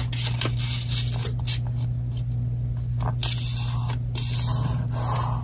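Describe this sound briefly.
Square origami paper being folded and its creases pressed flat with the fingers: irregular rustling, sliding and scraping of paper, with a low steady hum underneath.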